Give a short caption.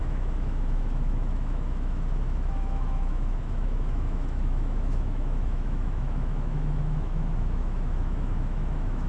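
Car engine idling, a steady low rumble, heard from inside the car.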